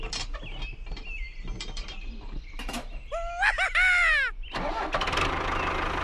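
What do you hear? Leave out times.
Small clicks and handling noises.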